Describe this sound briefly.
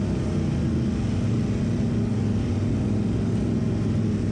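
ATV engine running steadily under throttle, its pitch drifting up and down a little, with a few faint knocks along the way.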